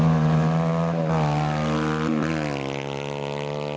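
Kart cross racing buggy's engine running hard at high revs. Its pitch dips briefly about a second in and again between two and three seconds, then holds steady and a little lower.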